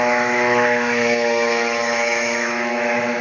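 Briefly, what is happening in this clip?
Go-kart engine running at steady high revs as the kart circles, its pitch holding almost constant with only slight rises and falls.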